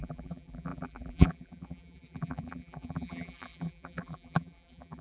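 Irregular clicks and knocks, with one loud knock about a second in and a few sharper ones near the end.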